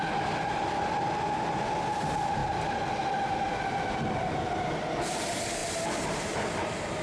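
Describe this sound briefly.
Interior ride noise of a Stockholm metro C6 railcar: the traction motor whine slides steadily down in pitch as the train slows, over rumble and wheel clatter on the track.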